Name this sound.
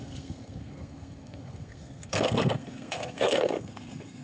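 scrap metal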